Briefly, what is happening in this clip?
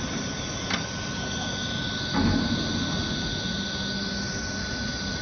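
Handheld fiber laser welding machine running with a steady high-pitched whine and hiss while welding stainless steel sheet.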